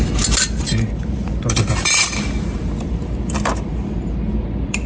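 A steel screw and a thin steel plate with welded-on nuts clinking and clattering against each other as they are handled on a metal workbench. The loudest clink comes about two seconds in, with a few lighter taps after it.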